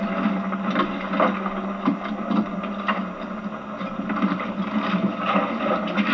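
Irregular clacks and rattles of oyster tongs and shells being worked from a boat, over a steady low hum.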